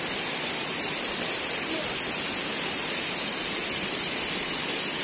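Waterfall cascading down rocks: a steady, even rush of falling water.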